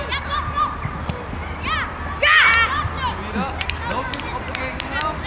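Children's voices calling out during a youth football game, with one loud, high-pitched shout about two seconds in, and a few short knocks scattered through.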